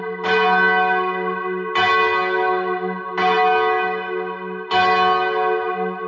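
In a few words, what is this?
church bell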